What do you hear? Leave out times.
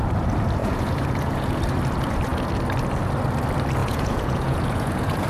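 Steady low rumble of a small fishing boat on the river, with water sounds around the hull.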